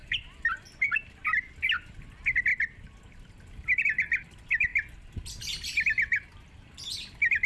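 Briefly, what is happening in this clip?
Yellow-vented bulbul (trucukan) calling: short bubbly chattering phrases repeated over and over.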